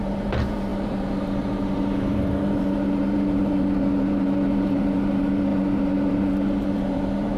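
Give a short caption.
A steady electrical machine hum from workbench equipment, holding two low tones.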